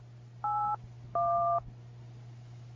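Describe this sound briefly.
Touch-tone telephone dialing: four short two-tone keypad beeps.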